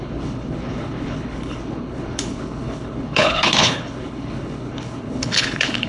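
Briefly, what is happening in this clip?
Plastic chub wrapper around a log of raw ground sausage crinkling and tearing as it is peeled and squeezed off.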